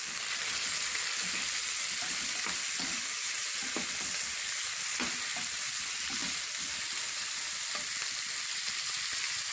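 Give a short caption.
Curry leaves and seeds crackling and popping in hot oil in a wok.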